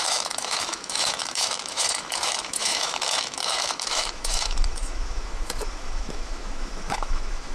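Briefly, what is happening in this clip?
Small stones rattling and clinking against each other and the steel of a frying pan as they are moved about over a campfire to heat them for cooking.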